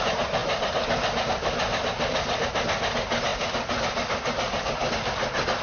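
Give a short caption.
Narrow-gauge steam locomotive hauling a coal train, working steadily under load. Its exhaust beats come in a rapid, even chuffing that runs together into a continuous sound.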